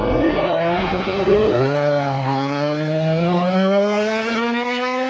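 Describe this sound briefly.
A small engine on a bicycle made up to look like a sport motorcycle, running and being revved.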